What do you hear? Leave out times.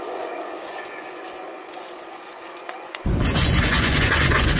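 Sanding sponge scrubbing the wet steel blade of a carving chisel to rub off the black oxide film left by a vinegar-and-salt rust soak. It starts as faint, light rubbing.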